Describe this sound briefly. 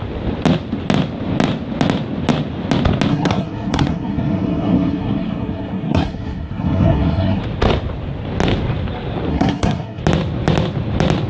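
Aerial fireworks shells bursting in an irregular string of sharp bangs, about two dozen in all, coming thick and fast in two flurries, with a steady low rumble underneath.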